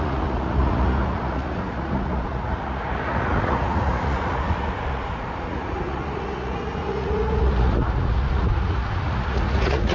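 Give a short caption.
Wind rumbling on the phone's microphone during a bicycle ride, over the steady noise of street traffic.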